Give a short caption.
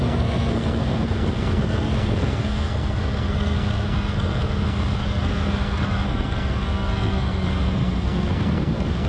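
BMW S1000RR's inline-four engine running at part throttle under heavy wind rush.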